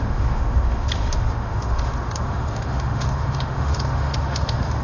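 Battered sea trout pieces frying in very hot oil in an electric deep fryer: a steady sizzle with many small scattered crackles and pops.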